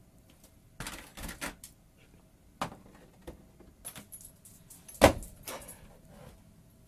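Plastic pet-door flap clacking and rattling as a dog pushes through it, with knocks of a long chew bone against the door as it jams crosswise in the opening. Several sharp knocks and rattles, the loudest about five seconds in.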